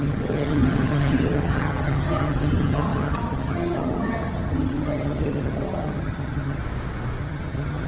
Tongxiao Station, Tongxiao Township - In the station hall
In the station hall
Miaoli County, Taiwan, January 2017